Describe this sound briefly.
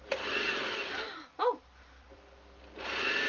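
Brother PQ1500SL sewing machine winding a bobbin at high speed.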